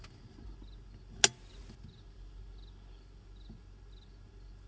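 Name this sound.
click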